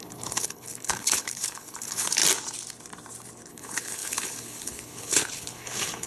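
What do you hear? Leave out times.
Clear plastic shrink-wrap being picked at, torn and peeled off a Blu-ray case.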